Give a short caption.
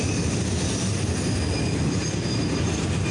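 Loaded Pertamina fuel tank wagons of a freight train rolling slowly past close by, wheels rumbling and clattering on the rails with some wheel squeal, running at about 20 km/h under a track-work speed restriction.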